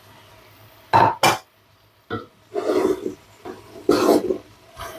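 Chopped vegetables tipped from a plate into a large metal cooking pot of chicken: two sharp knocks about a second in, then a few duller thumps and rustles.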